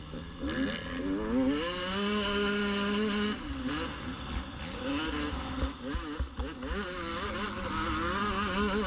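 Motocross bike engine heard from on the bike, revving up and down with the throttle: the pitch climbs and holds, drops about three and a half seconds in, then climbs again through the gears.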